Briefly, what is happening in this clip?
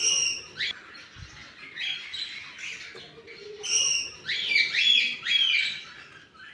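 A colony of caged long-tailed finches twittering and chirping.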